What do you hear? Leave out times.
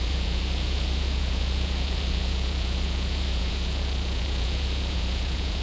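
Steady low electrical hum with a constant high hiss and nothing else: the empty soundtrack of a silent 8mm home movie transfer.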